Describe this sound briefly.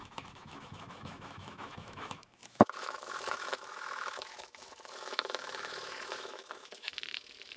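A pad rubbing and scraping over the surface of a leather knife sheath, close up.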